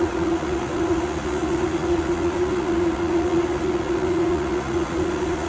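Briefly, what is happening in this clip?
A train passing through the station sounds a long, steady horn over loud rail noise.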